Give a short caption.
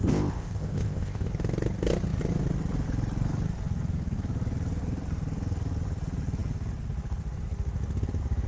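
Trials motorcycle engine running at low revs over loose rocks, with scattered sharp knocks and clatters from stones and the bike.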